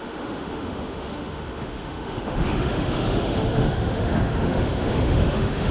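Sea waves breaking and washing on the shore, swelling louder about two and a half seconds in, with wind buffeting the microphone.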